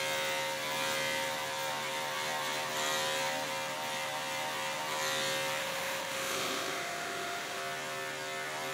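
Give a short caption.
Electric dog clipper running with a faint, steady hum as its blade shaves through a pelt-matted coat.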